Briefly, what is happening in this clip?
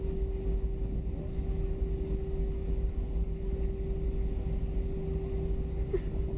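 Cabin noise inside an Airbus A321 taxiing: a steady drone from the engines at idle, with a constant mid-pitched hum and a low rumble underneath.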